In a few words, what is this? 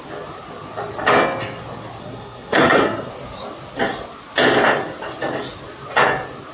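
knocking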